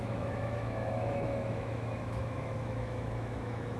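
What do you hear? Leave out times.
Tokyu 9000 series train running on rail, heard from on board: a steady low hum under the running noise.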